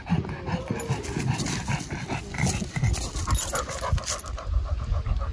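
Pekingese panting heavily in quick, rhythmic breaths, with dry fallen leaves crunching under its feet.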